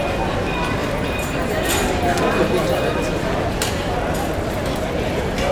Gal Bordelaise, Bordeaux, France - Gal Bordelaise
Gal Bordelaise ambiance, atmosphere, street
Captation ZOOMH6
11 August 2022, 15:00